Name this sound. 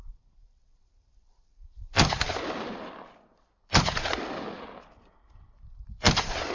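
shotgun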